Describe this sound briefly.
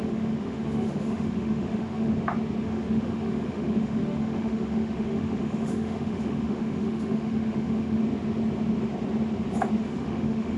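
Kitchen knife chopping tomatoes on a wooden cutting board.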